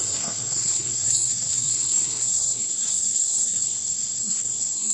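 Insects droning steadily at a high pitch.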